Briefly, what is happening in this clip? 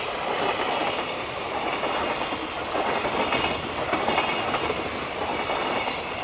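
Freight train of Koki 106 container flatcars rolling past, wheels clattering in a steady clickety-clack over the rail joints amid continuous wheel-on-rail rumble, with a few sharp clicks.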